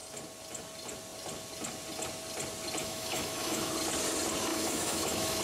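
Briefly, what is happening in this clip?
Drill press running with a countersink cutter cutting into the bore of a cast-iron boss, grinding against the metal over a steady motor hum.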